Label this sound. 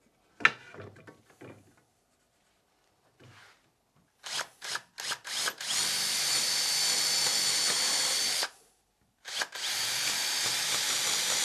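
power drill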